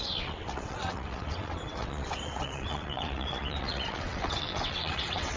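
Hoofbeats of a horse wearing hoof boots on a gravel track, faint at first and growing louder as it approaches. Birds chirp now and then.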